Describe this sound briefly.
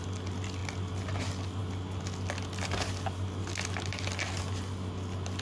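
Roasted flaked almonds rustling and crunching lightly as they are picked from a plastic tub and pressed by hand onto the side of a cake. The rustling is densest in the first two-thirds and thins out later. A steady low hum runs underneath.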